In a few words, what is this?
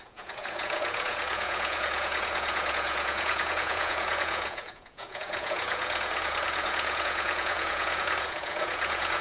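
sewing machine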